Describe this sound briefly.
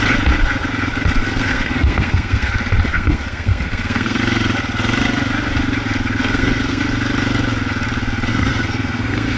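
Yamaha Raptor 250 ATV's single-cylinder four-stroke engine running under load, its pitch rising and falling as the throttle is worked, with scattered knocks and thumps from the machine riding over rough ground.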